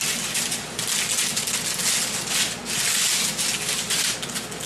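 Strips of heat-sealed plastic diamond-painting drill packets crinkling and rustling as they are handled, in uneven bursts, loudest about two and a half seconds in.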